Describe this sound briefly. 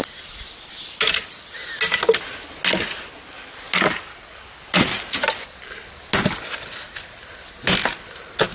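An axe chopping firewood.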